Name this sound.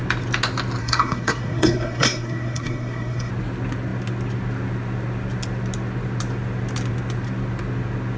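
water tap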